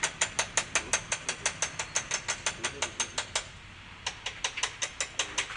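Rapid, even metallic clicking from a mechanic's hand tool, about five clicks a second, working on the garbage truck's battery terminals and wiring. It stops briefly about three seconds in, then resumes more dully until shortly before the end.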